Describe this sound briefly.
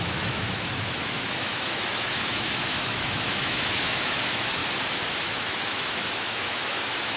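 Heavy thunderstorm rain pouring steadily, with thunder rumbling several times.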